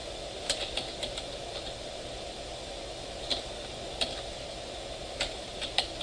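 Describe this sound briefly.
Computer keyboard being typed on: irregular short runs of keystrokes with pauses between them, over a steady low background hum.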